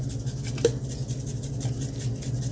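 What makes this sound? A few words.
spice shaker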